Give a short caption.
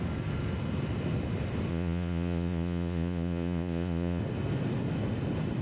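Triumph Explorer 1200 motorcycle riding at steady speed: a loud, even rush of wind over the microphone, with the engine's note underneath shifting slightly in pitch.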